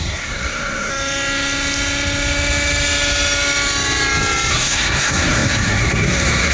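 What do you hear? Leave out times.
X-Cell 90 radio-controlled helicopter in flight: the engine and rotors give a steady whine whose pitch wavers up and down as it manoeuvres.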